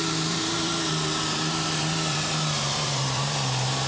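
Turbocharged diesel engine of a John Deere Super Farm pulling tractor running at high revs under full load while pulling the weight sled; its pitch drops slightly about halfway through and then holds.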